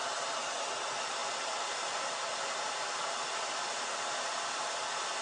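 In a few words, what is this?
hair dryer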